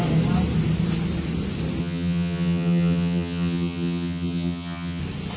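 Brief talking at the start over a steady low rumble, which slowly fades over the next few seconds.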